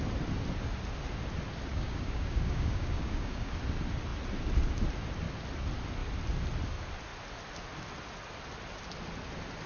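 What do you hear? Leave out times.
Steady rain hissing.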